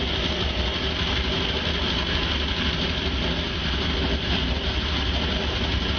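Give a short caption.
Coffee bean washing machine running steadily while beans are fed through its drum: an even, loud motor drone with a constant hiss over it.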